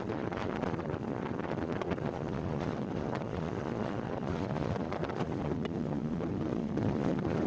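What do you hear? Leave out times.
Wind buffeting the microphone on a moving motorcycle, a steady rush laid over the motorcycle's engine and road noise.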